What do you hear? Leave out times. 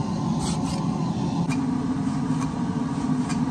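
A steady, loud mechanical roar with a few sharp taps scattered through it, fitting a cleaver's blade meeting a wooden cutting board as beef is sliced.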